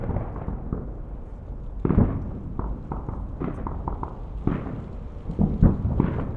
New Year Fireworks - Malvern, Worcestershire, UK
New Years celebrations in Malvern Wells. Recorded in my back garden using a Sound Devices Mix Pre 6 11 at 32bitFP x 24K with 2x Sennheiser MKH 8020s. The sounds are coming from nearby and across the Severn Valley eastwards towards Bredon Hill.